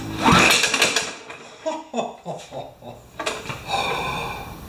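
Recoil starter rope pulled on a Powermore lawn mower engine with the spark plug lead off: a whir as the engine spins over, then a few clattering strokes as it coasts down.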